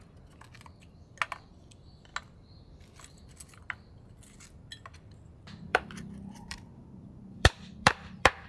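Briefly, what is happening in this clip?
A knife splitting thin sticks of wood into kindling on a wooden board.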